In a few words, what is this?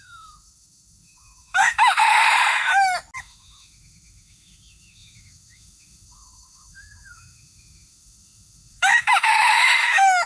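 rooster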